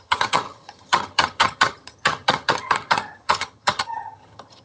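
Chef's knife chopping lemongrass stalks on a plastic cutting board: rapid knife strikes against the board, about five a second, stopping about four seconds in.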